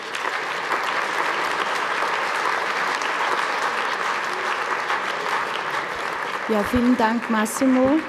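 Audience applauding steadily for several seconds, the clapping thinning out near the end.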